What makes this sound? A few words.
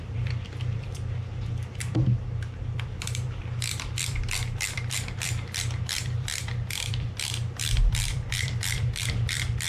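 screwdriver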